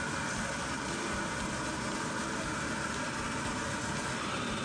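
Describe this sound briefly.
Commercial gas wok burner running steadily under a wok of simmering sauce and meat.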